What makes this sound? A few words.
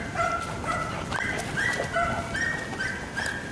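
dog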